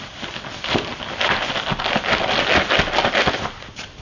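Sweatshirt fabric rustling and brushing as a pressing pad is slid in between its layers, with a few soft knocks.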